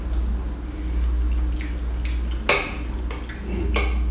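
A metal spoon scraping and clinking against a glass bowl while scooping food, with three sharp clinks in the second half and a few fainter ticks before them. A steady low hum runs underneath.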